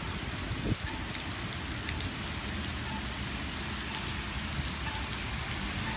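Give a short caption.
Heavy rain pouring steadily onto pavement and street, with cars swishing through the wet road now and then.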